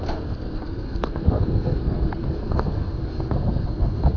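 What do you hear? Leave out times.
Wind buffeting the microphone and steady tyre rumble as a Scott mountain bike rolls fast down a tarmac path, with scattered light clicks and rattles.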